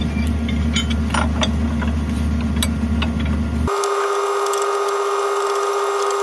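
Excavator's diesel engine running steadily at idle, with a few light metallic clicks. About three and a half seconds in, the rumble cuts off abruptly and a steady high whine takes over.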